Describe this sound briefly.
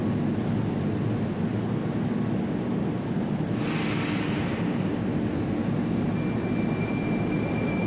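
Moscow Metro train pulling out of the station.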